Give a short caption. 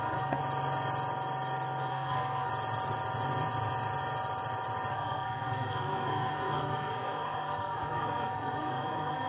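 An electric motor on a gemstone grinding machine runs steadily with a hum of several fixed tones.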